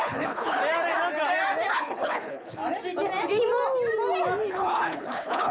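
Several young girls talking and exclaiming over one another through handheld stage microphones in a reverberant hall, with one long drawn-out falling voice about three and a half seconds in.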